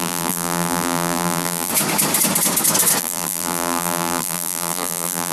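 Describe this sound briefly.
Hands rolling and pressing play dough on a tiled surface: quiet spells of fine crackly rubbing and light tapping that come and go in short bursts.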